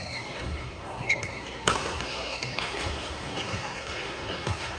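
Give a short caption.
Badminton rally in a large sports hall: sharp racket hits on the shuttlecock and players' footfalls on the court floor, echoing in the hall, with people talking throughout.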